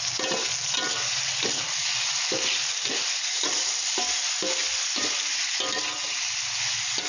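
Sausage and eggplant in chili sauce sizzling in a wok as a metal spatula stirs it, scraping and knocking against the pan about twice a second, each stroke with a short metallic ring.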